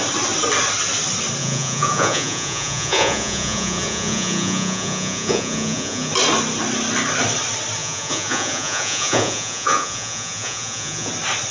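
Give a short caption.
A steel pot of chicken curry sizzling with a steady hiss on a gas burner, while a metal ladle stirs it and knocks and scrapes against the pot now and then, about a dozen times.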